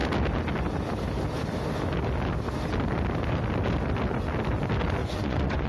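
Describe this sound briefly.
Loud wind buffeting the microphone from the open side of a moving Yoga Express passenger train, over the train's steady running noise.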